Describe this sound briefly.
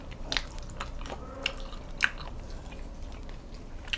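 A person chewing and biting into egg-coated paratha flatbread, with many small irregular clicks from the mouth and food throughout.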